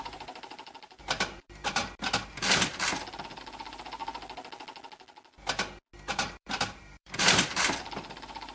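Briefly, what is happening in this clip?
Slot machine reels spinning, a rapid run of ticks that fades away after each of several louder clatters as the reels are set going again.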